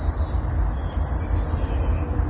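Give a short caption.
Steady high-pitched chorus of insects, unbroken throughout, over a low rumble.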